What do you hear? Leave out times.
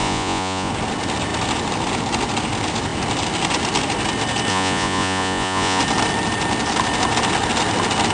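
Electric motor and propeller of an RC Beech Staggerwing biplane taxiing on asphalt.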